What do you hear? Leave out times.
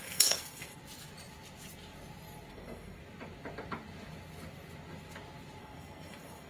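Metal clinks and taps of a hand tool against steel suspension parts as a socket on an extension bar is worked onto a nut.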